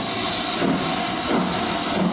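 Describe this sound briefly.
Steam locomotive 'Britannia', a two-cylinder BR Standard Class 7 Pacific.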